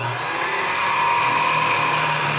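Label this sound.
drill press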